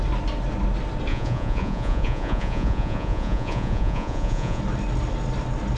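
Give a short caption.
Overhead line shafting and flat belts running over their pulleys: a steady low hum and a faint steady whine, with a scatter of light ticks.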